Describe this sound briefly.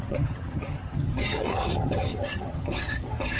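Wooden spoon stirring and scraping a paprika-and-oil spice mix around a terracotta bowl.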